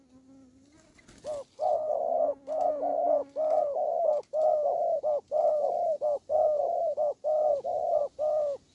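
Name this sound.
dove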